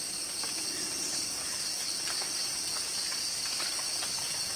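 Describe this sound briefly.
Forest insects keep up a steady, high-pitched chirring chorus, with scattered faint clicks.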